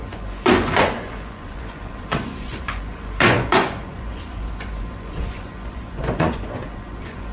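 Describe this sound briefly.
Irregular knocks and bumps of housework on a timber floor: a flat mop head tapping against furniture and a storage ottoman being lifted and set down. There are about a dozen sharp knocks in all, some in quick pairs, over a faint steady low hum.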